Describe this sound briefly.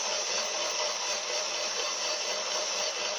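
Metal lathe running steadily with an abrasive strip held against the spinning differential pinion flange, polishing out the groove the oil seal wore into its seal surface. A steady, even noise at a constant level.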